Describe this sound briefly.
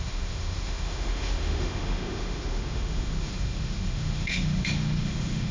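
Chopped shallots sizzling in a little oil in a flat pan.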